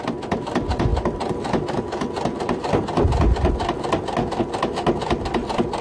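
Domestic electric sewing machine running steadily, stitching a seam through layers of quilt fabric: a fast, even rhythm of needle strokes.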